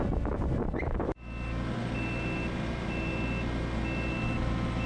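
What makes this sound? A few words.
boat trailer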